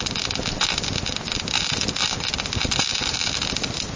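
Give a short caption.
Spruce-sap candle burning with a birch-bark wick, the resin crackling and spitting faintly in quick irregular ticks.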